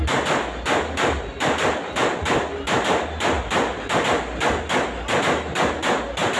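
A rapid, evenly spaced series of loud, sharp bangs, about three a second, starting and stopping abruptly.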